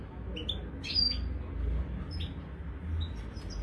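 Caged European goldfinch chirping: short, scattered tweets, with a slightly longer call a little after a second in, over a low steady hum.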